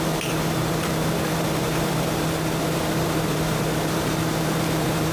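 Steady low hum over a faint hiss, with one small click a little under half a second in as the trigger cable connector is handled at the back of the instrument.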